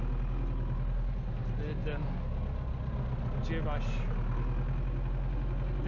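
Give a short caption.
Zetor 7245 tractor's diesel engine running steadily as the tractor drives, heard from inside the cab.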